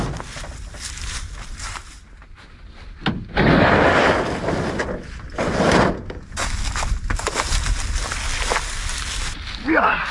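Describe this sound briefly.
Heavy red oak rounds being heaved into a pickup truck bed, landing with repeated dull thuds and knocks, between stretches of footsteps and rustling in dry leaves.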